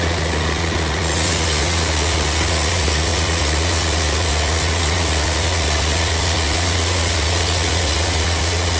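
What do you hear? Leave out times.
Band sawmill sawing a large log.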